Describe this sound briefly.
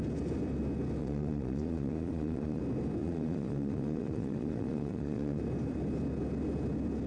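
Steady cabin noise inside an Airbus A319 in flight: a deep, even rumble from the jet engines and the airflow over the fuselage, with a faint high tone held steady above it.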